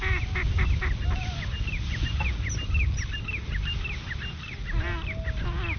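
Birds calling: a quick run of short, high, downward-slurred calls, with harsher honking calls at the start and again about four and a half seconds in, over a low rumble.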